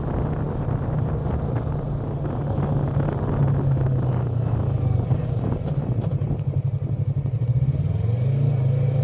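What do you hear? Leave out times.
Motorcycle engine running steadily under way, heard from the rider's seat.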